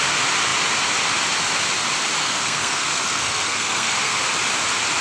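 Heavy rain pouring down in a windstorm: a steady, dense hiss with no let-up.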